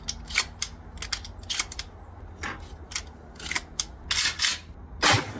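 12-gauge shells being pushed one after another into a pump shotgun's tube magazine: a string of sharp metallic clicks and clacks, with the loudest clack about five seconds in.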